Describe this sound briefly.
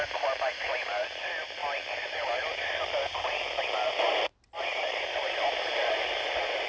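Amateur radio operators' voices relayed through the AO-91 satellite's FM downlink and heard from a Yaesu FT-470 handheld's speaker: thin, hissy radio speech from a busy pass.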